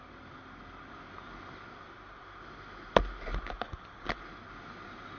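Steady engine and road noise of a motorcycle on the move. About three seconds in there is a quick run of sharp knocks lasting about a second, and the first knock is the loudest.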